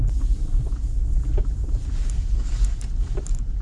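Steady low rumble of a car's engine and tyres heard from inside the cabin while driving slowly, with a few faint clicks scattered through it.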